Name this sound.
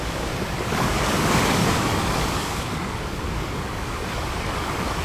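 sea waves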